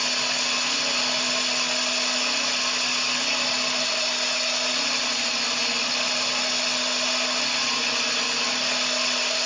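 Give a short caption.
Milling machine running with an end mill cutting a metal plate, a steady mechanical whirr of the spindle and cutter.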